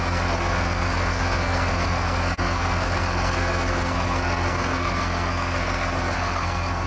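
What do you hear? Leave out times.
A 1995 Case 621B wheel loader's 5.9-litre Cummins turbo-diesel idling steadily.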